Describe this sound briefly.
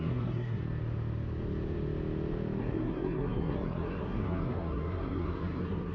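Yamaha XSR155's single-cylinder engine through an aftermarket Akrapovic-replica exhaust.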